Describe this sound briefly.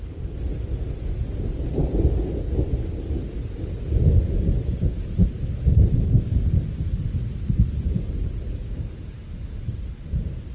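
Steady rain with rolling thunder.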